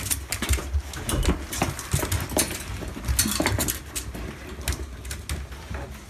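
Small pet dogs pawing and jumping at the bars of a metal wire playpen: an irregular run of rattles and clinks from the wire panels.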